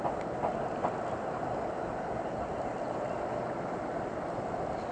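Steady low rumble of wind buffeting the action camera's microphone, with no distinct events.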